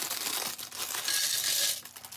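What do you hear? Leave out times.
Lego bricks and parts being handled.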